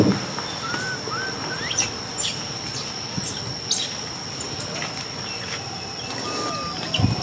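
A steady high-pitched insect drone, with scattered short rising chirps and a few faint clicks.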